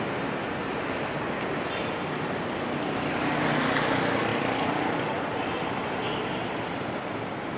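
Traffic on a city street: a steady wash of passing motorbikes and cars, swelling slightly about three and a half seconds in as a vehicle goes by.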